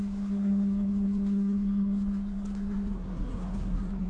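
Steady low hum of a passenger train carriage's on-board equipment, heard from inside the carriage while the train stands at the platform, with no rolling or track noise.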